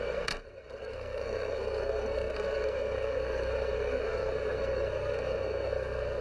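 Mercury Racing Verado 400R supercharged inline-six outboard running, heard underwater as a steady hum. A sharp click comes just under half a second in, after which the sound swells and then holds steady.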